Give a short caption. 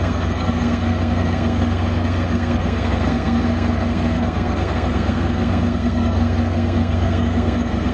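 VIA Rail EMD F40PH diesel locomotives standing and running, a steady loud engine drone with a deep hum.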